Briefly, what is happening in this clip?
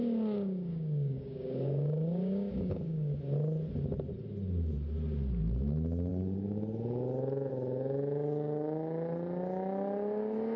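Infiniti FX35's 3.5-litre V6 through an ARK GRiP cat-back exhaust with a test pipe in place of the catalytic converter.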